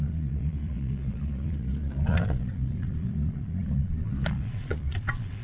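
An engine running at a steady idle, a low, even hum, with a sharp click about four and a half seconds in.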